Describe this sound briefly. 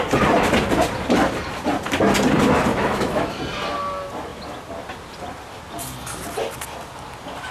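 Brown bear handling a large rubber tractor tire on a wooden plank deck: the tire knocks, scrapes and thumps against the boards in two long bouts.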